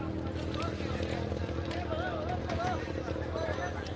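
A crowd of people talking and calling out at once, over a steady low engine-like hum.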